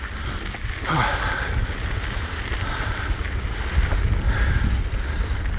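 Wind rumbling over the microphone of a mountain bike's action camera as the bike rolls down a dirt trail, with tyre noise mixed in.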